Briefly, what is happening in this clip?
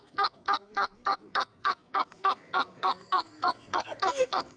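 Men laughing hard and without a break.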